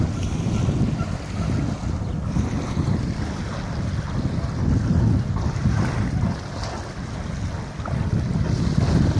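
Wind buffeting the microphone in an uneven low rumble, with small waves lapping at the shore underneath.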